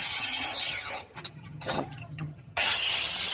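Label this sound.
circular saw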